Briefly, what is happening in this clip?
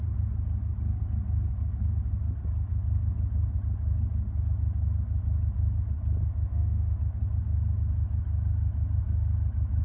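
Engine of a small single-engine high-wing plane running at low taxi power, heard as a steady low drone inside the cabin.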